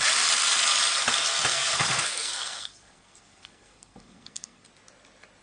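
Cordless electric screwdriver running for about three seconds, driving a screw into the plastic clock-radio case, then stopping. A few faint light ticks follow.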